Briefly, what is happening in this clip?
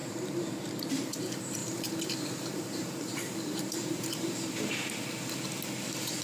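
Automatic soft-cloth car wash heard from inside the car: a steady low machinery hum with scattered, irregular taps and crackles of water and cloth strips hitting the car body.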